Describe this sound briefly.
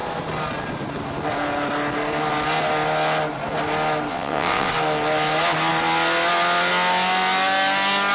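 Honda Challenge race car's four-cylinder engine heard from inside the cockpit: it pulls steadily up in revs along the straight.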